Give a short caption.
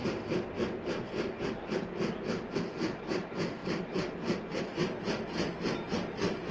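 Exhaust of Polson Logging Co. 70, a Baldwin 2-8-2 steam locomotive, working hard.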